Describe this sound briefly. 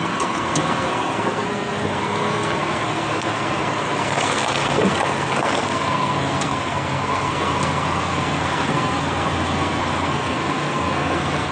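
2002 Subaru Outback L.L.Bean's flat-six engine idling steadily as the car rolls backward off its ramps, the exhaust free of the heat-shield rattle that was just repaired.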